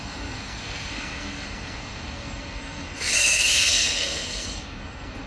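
A woman doing slow paced yoga breathing: a quiet inhale through the nose, then about three seconds in a loud exhale blown out through pursed lips that fades away over about a second and a half.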